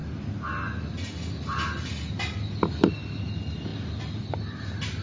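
Birds calling outdoors: two short harsh calls about a second apart, then two quick, sharp downward chirps in close succession.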